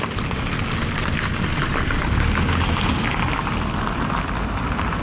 Sound effects > Vehicles
kia ceed
Tampere, field-recording